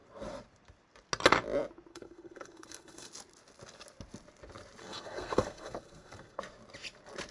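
A cardboard box of baseball card packs being torn open by hand, with a sharp rip about a second in, then rustling and crinkling as the packs are handled.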